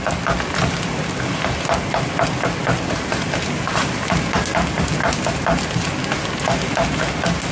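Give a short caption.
A spatula clacking and scraping against a frying pan in quick, irregular strokes as food is stirred in the pan, over a steady low hum.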